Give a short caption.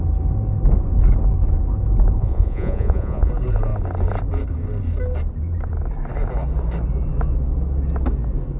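Car cabin noise while driving slowly: a steady low engine and road rumble.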